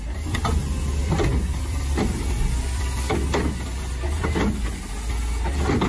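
Front-loading garbage truck with its diesel engine running steadily while its automated arm tips a wheeled cart over the hopper, with a series of knocks and clatter as the trash drops in.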